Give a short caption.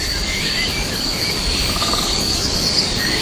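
Outdoor nature ambience: a steady high insect trill with a few faint bird chirps.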